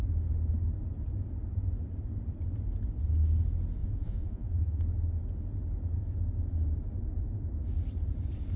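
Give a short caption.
Low, steady rumble of a taxi heard from inside its cabin while it drives in slow traffic.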